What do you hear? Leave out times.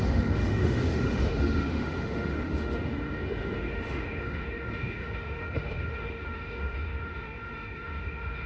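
Double-stack intermodal freight train passing close by.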